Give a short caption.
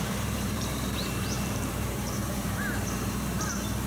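A steady low engine hum with a slight even pulse.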